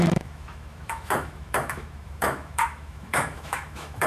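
A loud steady buzzing tone cuts off abruptly about half a second in. Then a table tennis rally follows: the ball clicks sharply off the paddles and the outdoor table at an even pace, about two hits a second.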